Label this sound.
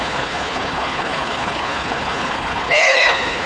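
truck engine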